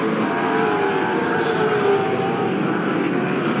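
V8 muscle race cars running at racing speed on a circuit, their engine note steady and slowly falling in pitch over the few seconds.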